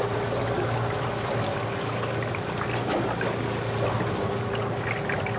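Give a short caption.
Aluminium boat moving slowly up a narrow creek: water trickling and lapping along the hull over a steady motor hum.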